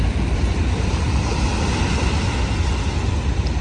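Small sea waves washing over a rocky low-tide reef flat, a steady even hiss, with wind rumbling low on the microphone.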